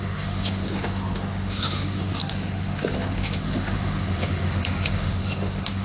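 Golden retriever chewing pieces of raw green mango: irregular short crunches and clicks of its teeth on the firm fruit.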